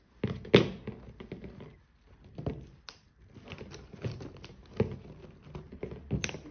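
Plastic packaging and tape on a cardboard cookware box being pulled and torn open by hand: irregular crinkling and tearing with sharp snaps, the loudest about half a second in.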